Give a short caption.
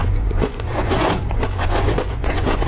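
Crunching and chewing of matcha-powdered ice, close to a lapel microphone: a dense run of sharp, irregular crunches, over a steady low hum.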